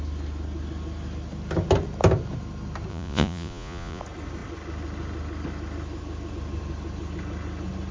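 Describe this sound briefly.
1991 Toyota MR2 Turbo's turbocharged four-cylinder engine idling steadily while still warming up after a cold start.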